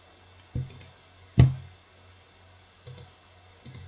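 A few scattered, separate clicks typical of a computer mouse being used at a desk. The loudest is a sharper knock about one and a half seconds in, and there is a softer low one just before it.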